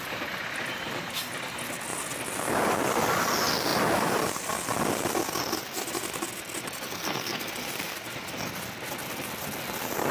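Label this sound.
freight train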